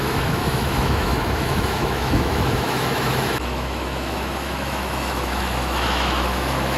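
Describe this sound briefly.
Engine-driven rice-processing machinery running steadily with a heavy low drone.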